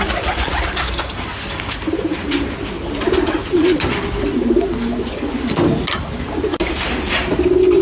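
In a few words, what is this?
pigeon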